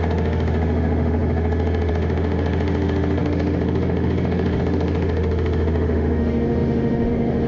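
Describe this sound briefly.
Straight-piped Cat C15 diesel engine of a Peterbilt truck running loud.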